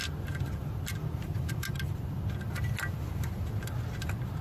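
Several small, sharp plastic clicks and taps as fingers seat the rubber boot and red plastic cover on the alternator's positive terminal. The loudest click comes about three seconds in, over a low steady rumble.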